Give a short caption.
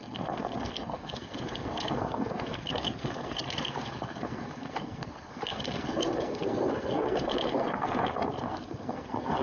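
Bicycle riding over a dirt singletrack.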